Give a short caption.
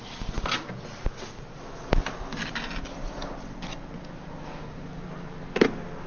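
Knocks and handling noise from pouring two-part expanding foam out of a measuring container into a wooden form, with a few sharp knocks.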